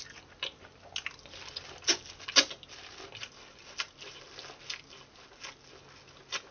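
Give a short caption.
Biting and chewing the kernels off a cob of boiled sweet corn: a run of short crunches and wet clicks.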